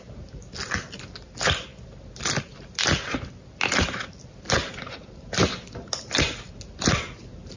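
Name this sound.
clay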